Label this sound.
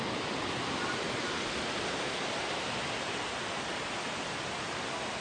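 stream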